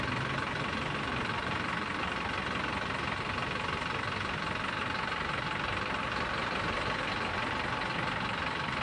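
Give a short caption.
Traffic noise.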